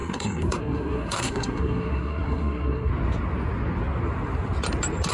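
Loose metal hand tools clinking together as they are handled and sorted through. There are a few separate clinks at first, then a quick run of clinks near the end, over a steady low rumble.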